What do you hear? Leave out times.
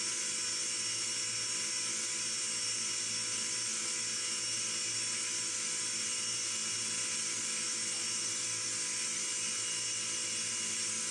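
Five-axis CNC milling machine running.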